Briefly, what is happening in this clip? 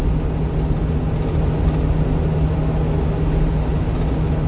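Steady engine drone and road rumble inside the cab of a one-ton refrigerated box truck cruising on an expressway.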